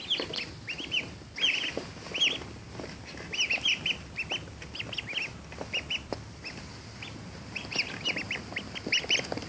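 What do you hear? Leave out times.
Day-old ducklings peeping: many short, high chirps overlapping from the whole brood.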